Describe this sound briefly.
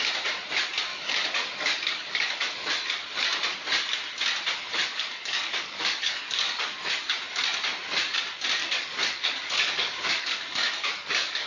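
Jacquard power loom running, a loud, steady clatter of evenly repeated knocks.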